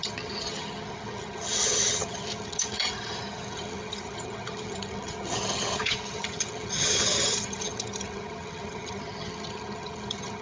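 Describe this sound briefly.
Eating at a table: spoons and forks clicking on plates, and several short slurps.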